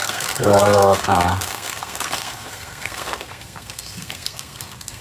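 A man's voice briefly drawing out a word about half a second in, then a low background with faint scattered clicks and crackles.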